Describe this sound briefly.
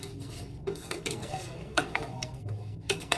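Chicken pieces, tomatoes and vegetables being stirred in a stainless steel stockpot with a long-handled spatula, the utensil scraping and clanking irregularly against the pot's sides and bottom, over a light sizzle from the pan.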